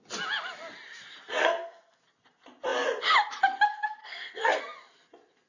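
A domestic cat yowling in a series of about four loud, wavering calls, some sliding down in pitch and then holding a steady note.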